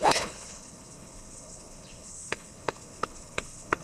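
Driver striking a golf ball off the tee: one sharp crack about a third of a second in, over a steady high-pitched insect drone. About two seconds later comes a run of seven evenly spaced sharp clicks, roughly three a second.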